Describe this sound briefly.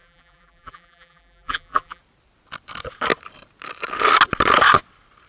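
Underwater crunching and scraping clicks in irregular clusters as a pike seizes and mouths a deadbait rig.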